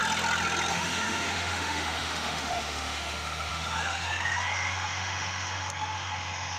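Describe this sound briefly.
Case IH JX50T tractor's diesel engine running steadily under load while pulling a rotary tiller through the soil.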